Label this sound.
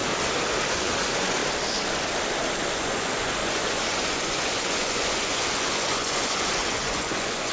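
waves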